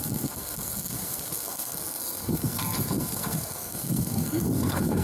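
Wind gusting on the microphone with an irregular low rumble, strongest near the end, with a couple of short metallic clinks from a metal spatula at the cast-iron grill.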